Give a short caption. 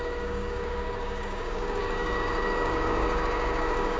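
LG front-loading washing machine on its spin cycle: the drum motor gives a steady whine over a low rumble from the spinning drum, the loudness swelling and easing a few times.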